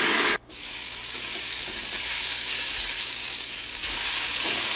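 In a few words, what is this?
sizzling chicken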